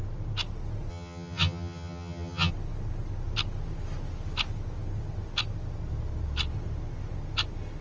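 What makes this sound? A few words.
clock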